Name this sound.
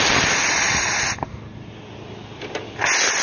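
sprinkler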